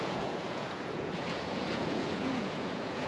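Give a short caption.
Sea surf washing on the beach, a steady rush, with wind on the microphone.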